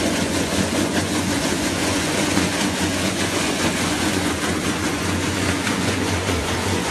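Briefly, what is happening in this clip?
Plastic film pre-washer tank running: a steady motor hum under a continuous wash of churning water.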